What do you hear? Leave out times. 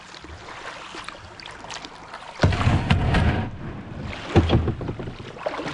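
Muffled underwater sound from a GoPro held beneath a kayak: water sloshing with repeated dull knocks.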